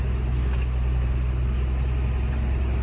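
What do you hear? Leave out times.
Cargo truck's diesel engine running at low speed, heard from inside the cab as the truck rolls slowly: a steady low rumble.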